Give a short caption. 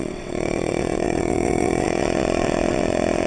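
Honda Dax's small four-stroke single-cylinder engine running under way, the throttle opened and eased off again and again so the engine note swells and falls back in repeated surges.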